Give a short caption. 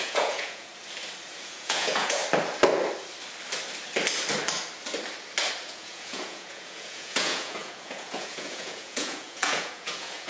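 Lego combat robots with spinning weapons hitting each other again and again.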